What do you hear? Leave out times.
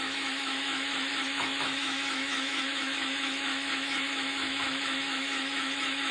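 Personal blender motor running steadily at full speed, blending oats and water into oat milk, with an even high whirr over a steady low hum.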